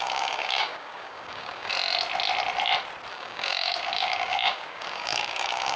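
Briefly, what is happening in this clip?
Chamois calling.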